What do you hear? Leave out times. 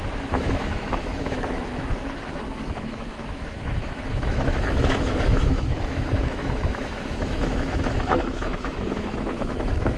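Wind rushing over an action camera's microphone while a Yeti SB165 mountain bike rolls down a rocky gravel singletrack, its tyres crunching and its frame and parts rattling with frequent knocks over stones.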